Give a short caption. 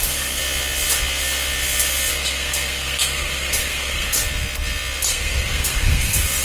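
A few sharp, ringing metal strikes as steel brackets are worked on a grain drill.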